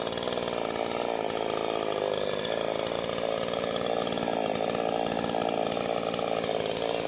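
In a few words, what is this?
chainsaw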